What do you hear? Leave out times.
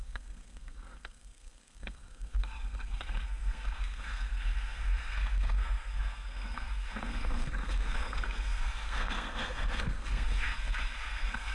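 Skis sliding and scraping over snow on a downhill run, with wind buffeting the camera microphone.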